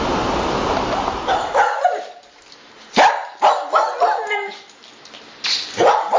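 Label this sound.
dog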